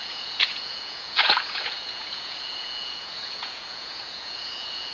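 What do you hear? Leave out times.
Night insect chorus.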